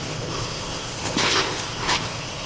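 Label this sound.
falling structure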